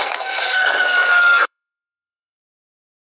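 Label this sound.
motor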